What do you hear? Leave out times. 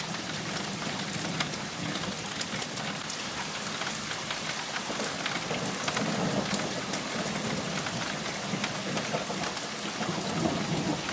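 Thunderstorm: steady rain hissing and pattering.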